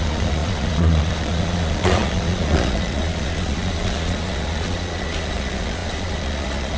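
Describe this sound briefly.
Rolls-Royce Dawn's twin-turbo V12 idling steadily, a low even hum.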